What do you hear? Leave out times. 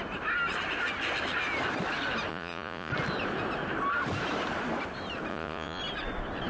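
Many birds calling in short overlapping calls over a steady rush of wind and surf.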